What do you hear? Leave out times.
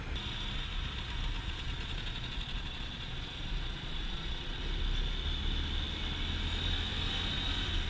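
Small motorcycle riding along a road, heard from a camera mounted on it: a steady low engine drone mixed with wind and road noise, growing louder as the bike picks up speed.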